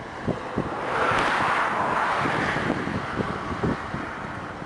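Wind buffeting the microphone, with scattered low thumps and a louder rush of noise that swells and fades over about two seconds, a second in.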